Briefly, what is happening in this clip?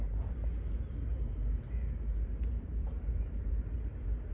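Open-air background noise: a steady low rumble.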